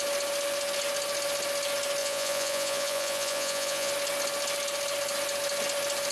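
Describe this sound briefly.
Mobile wood pellet plant running: the electric-motor-driven pellet mill and its conveyor run at a constant speed, giving a steady mechanical whine over a continuous hiss and fine rattling that does not change.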